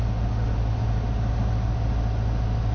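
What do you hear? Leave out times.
Cessna 150's four-cylinder Continental O-200 engine and propeller droning steadily, heard inside the cabin on final approach.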